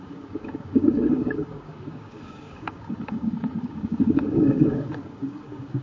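Underwater bubbling and gurgling of air, in two bursts about three seconds apart, over a low rumble with a few sharp clicks.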